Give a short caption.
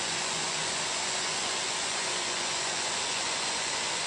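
Wall-mounted Milwaukee core drill running steadily under load as the core bit cuts into the masonry wall: a loud, even motor whine over grinding noise.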